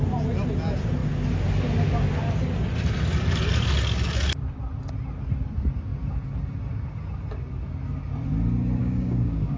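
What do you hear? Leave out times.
Car engine idling steadily.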